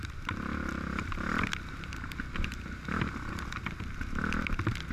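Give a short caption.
Dirt bike engine heard from a helmet-mounted camera, revving up and down as it rides a rough, muddy trail, with frequent knocks and clicks from the bumps.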